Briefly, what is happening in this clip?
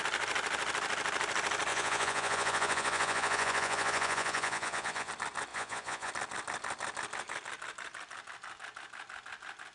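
Motor-driven Lego Technic V-twin model engine running, its plastic pistons and linkages clattering in a fast, even rhythm.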